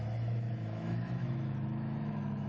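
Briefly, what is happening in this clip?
Off-road vehicle's engine revving hard in deep snow.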